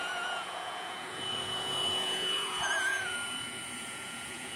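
Vacuum cleaner running on carpet, a steady whoosh of suction with a high whine; near the end the whine slides down in pitch as the motor winds down.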